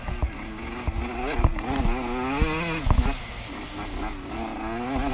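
Yamaha YZ125's 125 cc single-cylinder two-stroke motocross engine revving hard on a lap, its pitch climbing under throttle and dropping several times as the rider shifts and rolls off. A few sharp knocks from the bike cut through.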